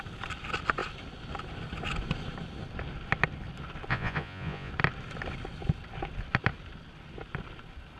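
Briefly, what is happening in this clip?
Mountain bike ridden fast downhill on a dirt and gravel trail: a steady rush of tyre noise on the dirt.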